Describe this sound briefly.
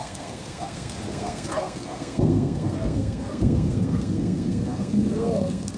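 Heavy rain falling steadily on pavement and roofs.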